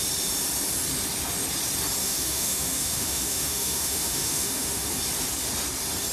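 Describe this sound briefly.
Steady rumble of a train carriage's wheels running on the rails, heard from the carriage window, with high-pitched wheel squeal coming and going.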